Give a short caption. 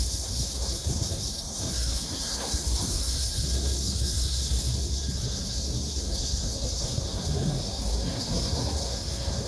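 Cicadas buzzing in a steady, high-pitched drone, over wind rumbling on the microphone.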